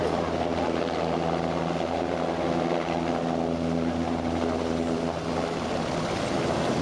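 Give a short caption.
Military helicopter's rotor and turbine engines running steadily as it hovers low and manoeuvres.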